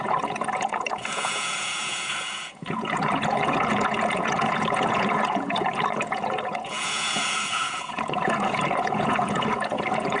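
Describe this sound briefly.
Scuba diver breathing through a regulator underwater.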